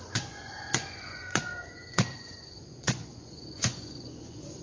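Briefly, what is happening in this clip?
Brush being cleared by hand.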